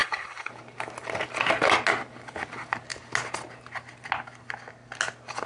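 Crinkling and rustling of plastic toy packaging as squishy stress balls are stuffed back into their box, with irregular small clicks and taps; the loudest rustle comes about two seconds in.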